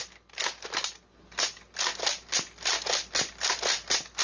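Quick run of sharp plastic clicks and clacks from a Nerf Raider CS-35 blaster and its magazine being handled, a few a second at first and coming faster after about two seconds.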